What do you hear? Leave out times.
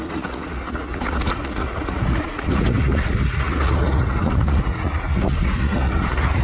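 Mountain bike riding down a rocky trail: tyres rumbling and clattering over loose stones, with wind buffeting the microphone.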